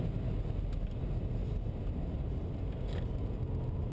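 BMW 123d's twin-turbo four-cylinder diesel engine running under way, heard from inside the cabin together with tyre and road noise as a steady low rumble.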